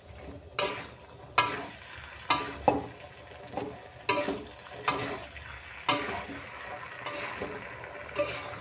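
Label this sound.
stir-frying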